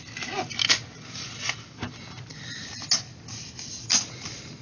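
Plastic hinge cover of an HP Chromebook 11 G8 EE being pressed onto the laptop's back edge and clipping into place with four sharp clicks, two in the first second and two more about a second apart near the end, with light rubbing of plastic between.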